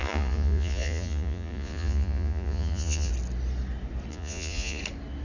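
Tape measure being handled: a few clicks and a scrape of the blade, with one sharp click near the end, over a steady low rumble.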